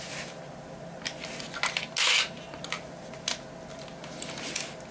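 Ricoh XR-M 35mm film SLR firing its shutter and mirror once, a single sharp click a little over two seconds in, among a few faint clicks from handling the camera and lens. The owner suspects the shutter is sticking.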